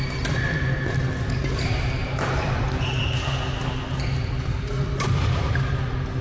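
Badminton play: sharp racket strikes on the shuttlecock and short high squeaks of court shoes on the sports floor, over a steady low hum. The loudest sound is a thump about four and a half seconds in.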